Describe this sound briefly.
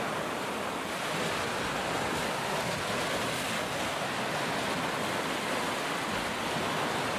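Small ocean waves breaking and washing up a sandy shore: a continuous rush of surf with gentle swells.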